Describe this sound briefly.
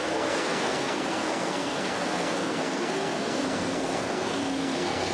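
A field of dirt late model race cars circling the track, their V8 engines running together in a loud, steady drone.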